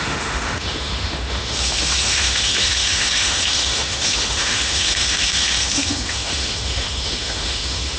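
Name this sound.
chicken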